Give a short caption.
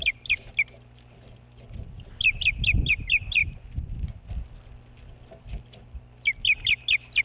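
Osprey calling.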